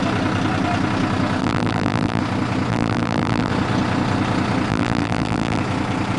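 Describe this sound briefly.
Heavy vehicle engine running with a steady low hum, amid city street traffic noise.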